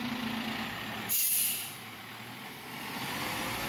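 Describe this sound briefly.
Fire trucks' diesel engines running steadily.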